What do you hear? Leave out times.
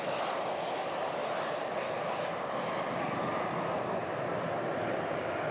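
Twin-engine jet airliner running its engines at high power on its take-off roll: steady jet engine noise as it runs past and away down the runway.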